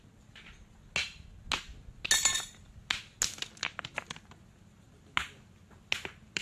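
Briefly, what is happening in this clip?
Thrown stones clacking against beach rocks: about a dozen sharp knocks at uneven spacing.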